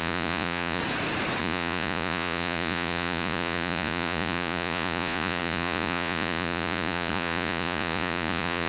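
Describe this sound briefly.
Steady rushing of whitewater rapids at the foot of a waterfall, even and unbroken.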